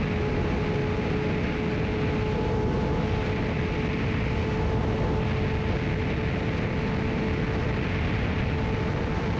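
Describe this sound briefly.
Kawasaki Ninja ZX-10R inline-four engine running at a steady highway cruise under heavy wind rush and tyre noise.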